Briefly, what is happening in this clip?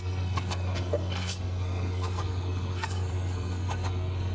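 Automatic glass-syringe filling and plugging machine running: a steady low hum with frequent light clicks and taps from the mechanism.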